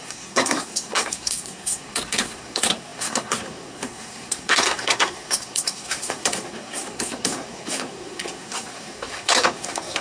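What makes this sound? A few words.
power tool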